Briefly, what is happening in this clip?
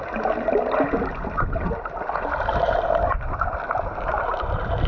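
Muffled underwater gurgling and sloshing of water around a submerged camera.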